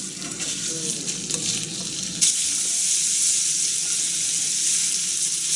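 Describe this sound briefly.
Ground pork sizzling in hot oil in a non-stick frying pan.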